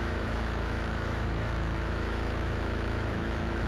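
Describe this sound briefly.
Predator 212cc single-cylinder four-stroke engine running steadily, driving the canoe's inboard propeller shaft, loud on the microphone.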